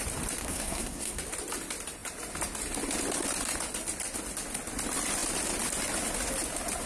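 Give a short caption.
Flock of fighting pigeons flapping and clapping their wings as they take off and fly around the loft: a rustling wing noise full of sharp claps, swelling in several louder bursts.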